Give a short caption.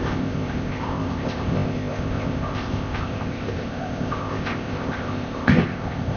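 Bowling alley din: a steady low rumble of balls rolling down the lanes.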